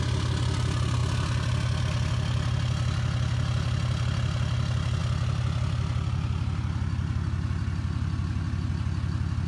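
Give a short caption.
Dodge Ram 3500 pickup's engine idling steadily, heard from beside the truck.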